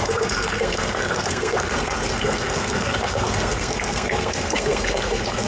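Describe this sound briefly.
Steady trickle of running water into a shallow pond, with many small drips and splashes throughout.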